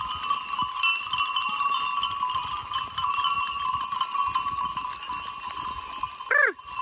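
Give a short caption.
A flock of sheep on the move, many sheep bells clanking together continuously.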